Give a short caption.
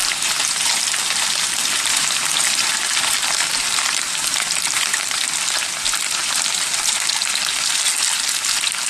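Sliced chicken thigh meat frying in hot oil in a pan.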